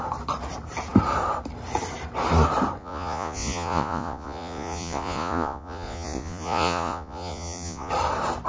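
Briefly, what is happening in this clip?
Dog panting and snorting at close range.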